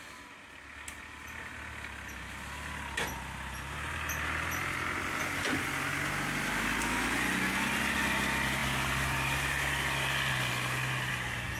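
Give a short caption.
Engine of a Land Rover-based off-road challenge truck running as it drives through mud and brush, getting louder as it comes closer.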